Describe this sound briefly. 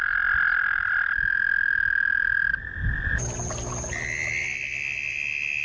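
Toads trilling.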